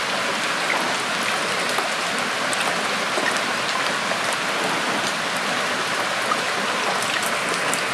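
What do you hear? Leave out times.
Steady rain falling.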